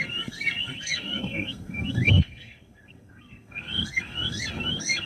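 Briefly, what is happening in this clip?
Male cockatiel whistling a fast string of short rising-and-falling chirps in three bouts, in reply to whistling.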